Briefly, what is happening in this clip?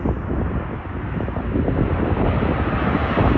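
Boeing 737 jet airliner on final approach, its engine roar growing steadily louder as it comes in low and close.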